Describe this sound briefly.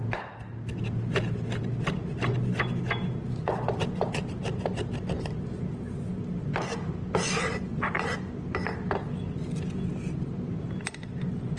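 Cleaver mincing garlic and shallot on a thick wooden chopping block: many quick, irregular knocks of the blade on the wood, with the blade scraping across the board.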